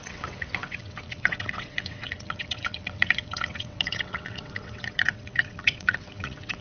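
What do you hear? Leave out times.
Small vivarium waterfall: water trickling and dripping over wood and stones into a shallow pool, a continuous irregular patter of small splashes. A faint steady hum runs underneath.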